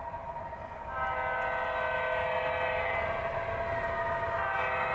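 Model diesel locomotive's horn sounding as it passes: a long steady chord of several tones starting about a second in, then a louder second blast near the end.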